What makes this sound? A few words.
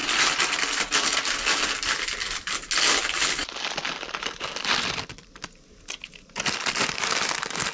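plastic packaging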